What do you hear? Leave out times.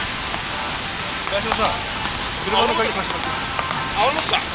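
Distant voices calling out over a steady hiss of wind and surf, with a few faint sharp clicks.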